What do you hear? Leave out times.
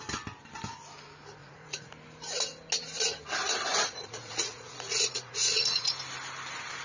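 Pots, dishes and utensils clinking and knocking as they are handled.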